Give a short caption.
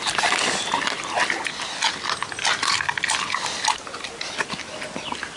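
Weimaraner eating raw meat from a stainless steel bowl: irregular sharp crunches, clicks and knocks of chewing and of the metal bowl.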